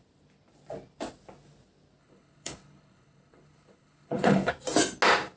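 A plastic spatula scraping and tapping whipped cream out of a plastic mixing bowl, a few soft knocks, then a louder clatter near the end as the bowl and spatula are set down on the table.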